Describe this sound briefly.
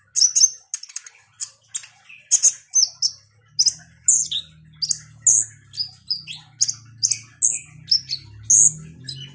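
Male Van Hasselt's sunbird (kolibri ninja) singing hard.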